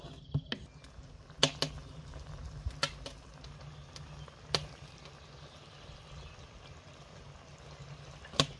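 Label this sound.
cooking pan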